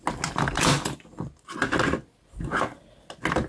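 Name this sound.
action figure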